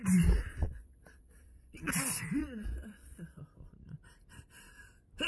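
A man's allergic sneezes, set off by an allergy to his dog: several hard sneezes in a row, the loudest about one and a half seconds in and another near the end.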